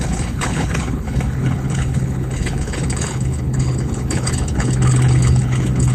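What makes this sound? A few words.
engine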